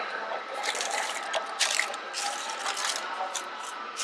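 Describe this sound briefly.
Plastic bench scrapers scraping and tapping on a marble slab as a thick peanut butter filling is worked, in short scattered clicks and scrapes over a steady faint high tone.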